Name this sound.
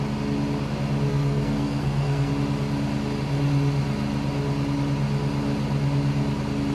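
lawn mower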